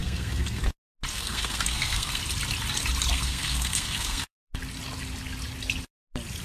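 Water trickling and dribbling down the face of a stacked-stone water feature onto wet paving and drain grates, a steady trickle cut off by short silences twice.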